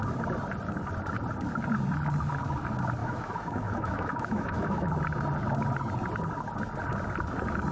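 Muffled underwater noise picked up by an action camera in its waterproof housing: a low, wavering rumble with a steady thin hum and fine crackle.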